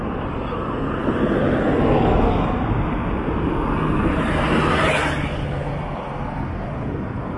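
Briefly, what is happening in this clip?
Road traffic: cars passing close by one after another, about eight pass-bys, each a rise and fall of tyre and engine noise over a steady traffic hum.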